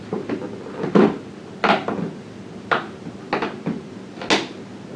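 Plastic screen bezel of a Dell Latitude E7440 laptop being pressed onto the lid, its retaining tabs snapping into place in a series of sharp clicks, about six in all, the loudest about a second in and near the end.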